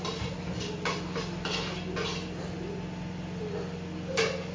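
A spoon knocking and scraping on a plastic bowl and the rim of a steel cooking pot as seasoning is tipped into soup: a handful of separate clinks, the sharpest near the end, over a steady low hum.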